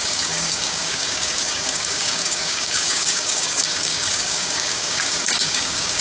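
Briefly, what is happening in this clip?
Kitchen tap running a thin stream of water into a sink, a steady splashing hiss.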